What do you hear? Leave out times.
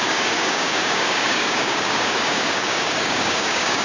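Surf breaking on the shore.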